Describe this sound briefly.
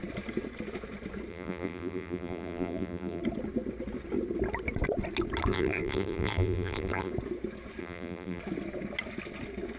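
Water gurgling and trickling steadily in an aquaponics fish tank.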